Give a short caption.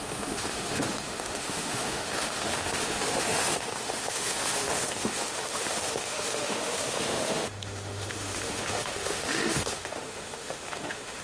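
Pattering and crackling on dry forest leaf litter: seed thrown from a chest-mounted broadcast spreader and a golf cart's tyres rolling over the leaves, with many small clicks.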